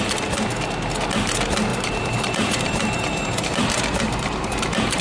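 Industrial heavy-duty sewing machine stitching slowly through fabric: a steady run of sharp needle clicks, about two to three a second, with a louder click roughly every second.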